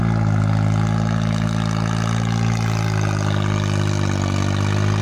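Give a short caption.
New Holland 3600-2 tractor's diesel engine running steadily under load, pulling a seven-tine cultivator through dry soil.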